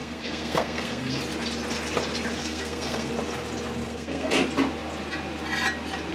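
Kitchen clatter: a handful of separate knocks and clinks of utensils or dishes, the loudest two coming close together about four and a half seconds in, over the steady hum of kitchen equipment.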